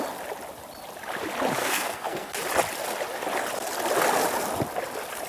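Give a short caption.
Shallow seawater splashing and sloshing in irregular rushes.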